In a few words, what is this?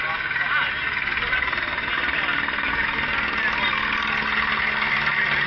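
crowd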